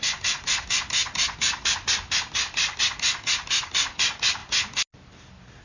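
Pump-spray bottle of facial collagen mist sprayed over and over in quick succession: a run of short hissy puffs, about four a second, stopping abruptly about four and a half seconds in.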